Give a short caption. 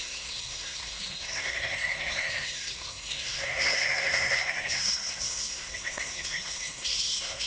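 Frogs calling in the rain.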